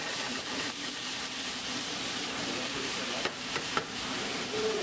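Asparagus sizzling in hot coconut oil in a frying pan as the pan is shaken to toss the spears. A couple of sharp clicks come about three and a half and four seconds in.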